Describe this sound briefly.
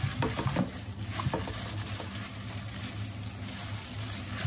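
Green onions being tossed by hand through thick red-pepper kimchi paste in a stainless steel bowl: wet squelching and mixing.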